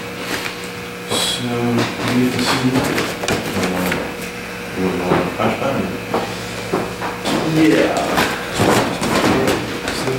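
Indistinct male voices talking off-microphone, loudest with a short 'yeah' near the end, over a faint steady hum and a few light knocks and scuffs.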